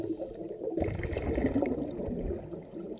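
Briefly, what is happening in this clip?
Scuba breathing heard underwater.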